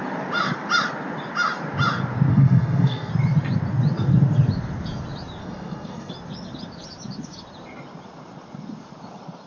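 A crow cawing four times in quick succession, followed by a loud low rumble for a couple of seconds. Small birds chirp faintly throughout.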